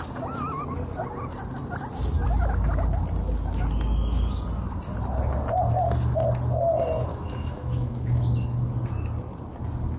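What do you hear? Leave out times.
Guinea pigs eating, with soft crunching and rustling clicks.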